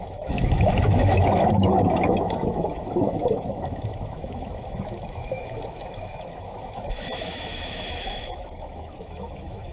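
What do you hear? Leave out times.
Underwater sound through a GoPro housing.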